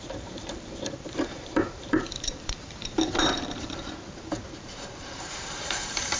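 Light clicks and knocks of a Peco three-way model railway point, its metal rails on plastic sleepers, being handled and lifted off the baseboard. The loudest knock comes about three and a half seconds in, followed by a soft rubbing rustle near the end.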